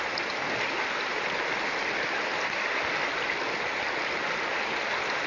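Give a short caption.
Steady rush of flowing river water, an even hiss without pulses or changes.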